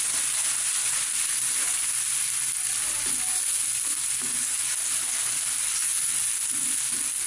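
Browned onions with green chilli and ginger-garlic paste sizzling steadily in hot oil in a non-stick frying pan, stirred with a spatula, with a short click near the end.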